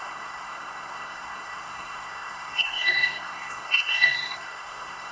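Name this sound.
blue jay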